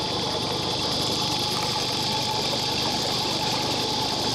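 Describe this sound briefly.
A small boat's motor running low and steady as the boat is moved a short way, with insects buzzing steadily in the background.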